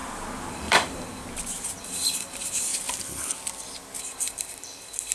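Bubble wrap and white packing wrap being handled and folded back by hand: faint rustling and crinkling, with one sharp click about a second in and a few small clicks near the end.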